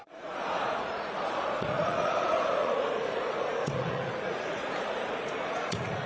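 Three darts striking a bristle dartboard, one sharp hit about every two seconds, over the steady murmur of a large arena crowd.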